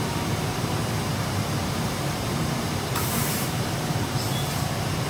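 Amtrak Amfleet passenger coaches passing close by: a steady rumble of steel wheels on the rails, with a brief hiss about three seconds in.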